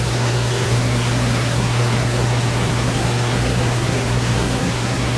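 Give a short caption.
Loud, steady television-style static hiss with a low hum underneath.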